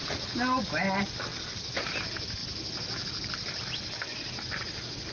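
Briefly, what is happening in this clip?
Mostly near silence with a steady faint high-pitched hum, and scattered light footsteps and rustles on dry grass from a person walking a leashed dog, with faint voices now and then.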